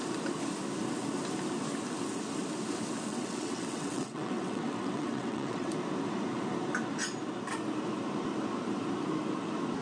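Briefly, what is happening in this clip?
A plastic spatula stirring onions, spices and broad beans frying in a non-stick pan, over a steady low rushing noise.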